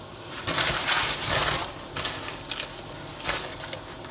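Baking paper rustling and crinkling as it is handled: one long rustle starting about half a second in, then a few short crackles.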